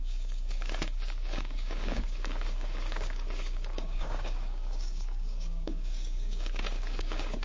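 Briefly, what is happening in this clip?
Dyed gym chalk blocks crumbled and squeezed by hand in a bed of chalk powder.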